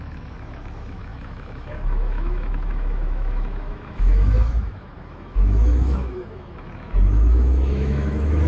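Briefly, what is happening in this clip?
City bus in motion, heard from inside: a steady low rumble from the engine and tyres, broken by several heavy low thumps.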